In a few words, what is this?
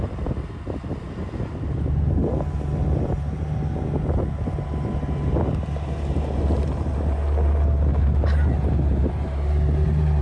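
skid steer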